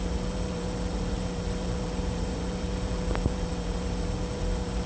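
Steady electrical hum on the tape's audio track, with a faint high whine above it. One short click comes a little over three seconds in.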